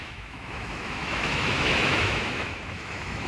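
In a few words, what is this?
sea waves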